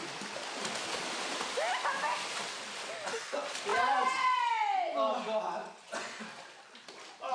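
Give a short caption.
Water splashing and churning as two swimmers thrash through a small pool.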